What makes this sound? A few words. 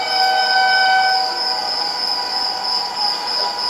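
train horn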